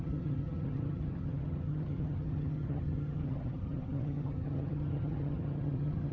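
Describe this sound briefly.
Motorcycle engine running at a steady cruise while riding, its note holding pitch with small rises in revs, over wind and road noise.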